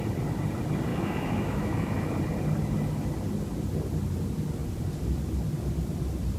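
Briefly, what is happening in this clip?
Steady low rumble of background noise.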